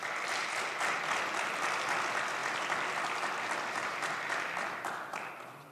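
Applause from members in the parliamentary chamber, a steady wash of clapping that fades away over the last second or so.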